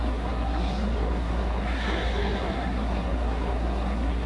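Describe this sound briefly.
Steady low hum at an even level.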